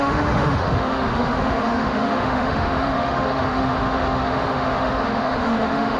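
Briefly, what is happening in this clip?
Quadcopter drone's motors and propellers humming at a steady pitch, picked up by its own onboard camera, with heavy wind buffeting on the microphone.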